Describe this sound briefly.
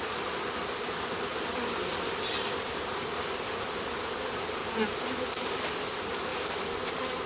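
Honeybee swarm buzzing steadily around a wooden hive as the bees move in at the entrance. Louder, fuller buzzes come and go as single bees pass close.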